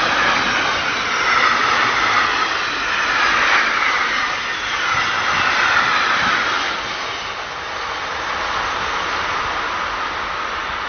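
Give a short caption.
Container freight wagons rolling past on an electrified main line.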